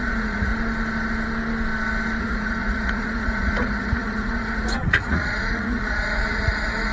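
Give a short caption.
An electric motor whining at one steady pitch.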